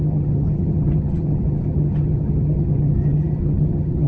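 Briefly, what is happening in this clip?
Cabin noise of an Airbus A320 taxiing at low engine power: a steady low rumble with a constant hum from the engines and the rolling wheels, with a few faint clicks.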